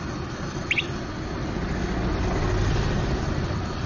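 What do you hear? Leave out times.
Steady rushing of two gas flames, a gas welding torch and a butane canister blowtorch, heating a steel pipe joint for brass welding with a filler rod.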